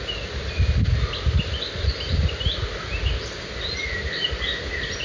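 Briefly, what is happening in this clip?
Songbirds singing in woodland: many short chirps and several rapid high trills, overlapping. There are intermittent low rumbles underneath.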